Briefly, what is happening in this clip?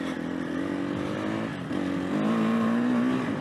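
Enduro motorcycle engine running while being ridden, its pitch rising and falling with the throttle.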